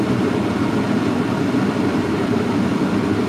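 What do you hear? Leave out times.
A steady, unchanging hum and hiss of kitchen background noise.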